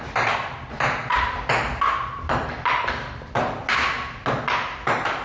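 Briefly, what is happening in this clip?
Table tennis ball clicking back and forth between rubber paddles and a wooden table.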